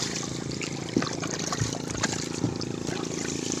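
Milkfish net being paid out by hand over the side of a boat, the mesh splashing and trickling into the sea, with a few sharp knocks. A steady low hum runs underneath.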